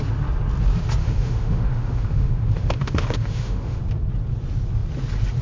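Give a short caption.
Car engine and tyre noise heard from inside the cabin while drifting on a snow-covered track: a steady low drone.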